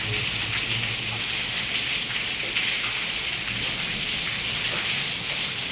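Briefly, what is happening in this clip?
Heavy rain mixed with hail pelting a concrete courtyard floor and walls.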